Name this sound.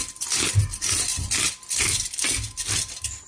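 pepper grinder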